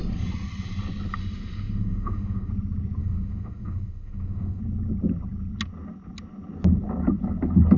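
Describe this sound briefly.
Knocks, clicks and rustling as fishing rods and reels are handled on a sit-on-top fishing kayak, over a steady low hum, with a few short hissing bursts.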